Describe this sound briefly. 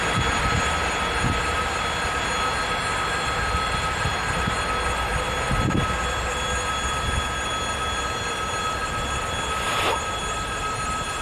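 Passenger train hauled by an EP1M electric locomotive rolling away: a steady rumble of wheels on rail that slowly fades, with a few short low thumps.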